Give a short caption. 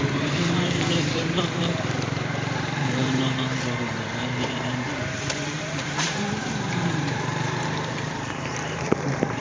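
Motorcycle engine running steadily at low speed, with road noise, a steady low drone throughout. Faint voices from the street come and go over it.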